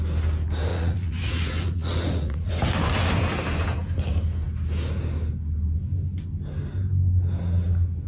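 A man breathing heavily close to a phone microphone, one noisy breath after another, over a steady low hum. There is a brief knock and a louder breath about two and a half seconds in.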